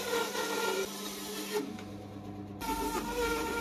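A bandsaw running with a steady buzzing hum as its blade cuts a small wooden block along a traced figure outline. The tone shifts about two-thirds of the way in.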